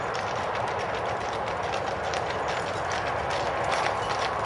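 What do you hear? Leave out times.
Hooves of a four-horse team clip-clopping on a tarmac road as they draw a carriage past.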